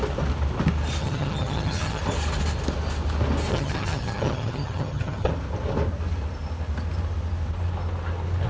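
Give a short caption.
Heavy tipper dump truck's diesel engine running steadily as its hydraulic bed lifts a load of rock.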